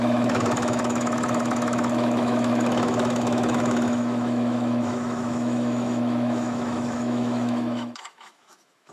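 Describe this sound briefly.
Homemade wooden milling machine running with an end mill cutting into the rim of a small metal pulley held in a vise.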